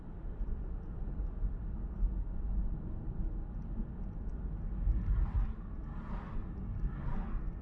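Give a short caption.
Steady low road and tyre rumble of a car on the move.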